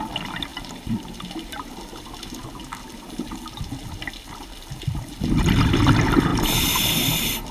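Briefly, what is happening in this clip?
A scuba diver breathing underwater through a regulator.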